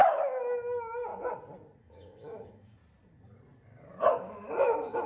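Street dogs barking at each other in a territorial standoff. One long drawn-out bark opens, followed by a cluster of sharp barks about four seconds in.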